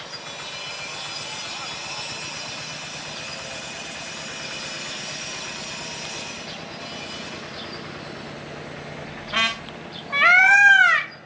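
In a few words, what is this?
peacock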